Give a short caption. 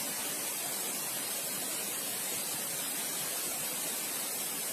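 Torrent of floodwater rushing past in a steady, loud, hissy rush with no let-up.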